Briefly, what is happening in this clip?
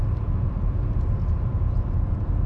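Steady low drone of a large ship's engines and machinery heard on deck, with a faint steady whine above it.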